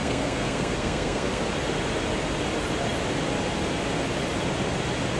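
Heavy rain, a loud steady hiss that drowns out other sounds.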